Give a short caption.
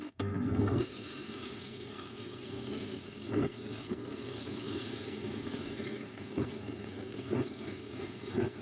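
Wood lathe running with sandpaper held against the spinning ash, mahogany and walnut bowl blank, a steady hiss over the motor hum.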